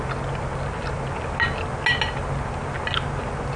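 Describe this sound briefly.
Metal spoon clinking against a plate of rice as she eats.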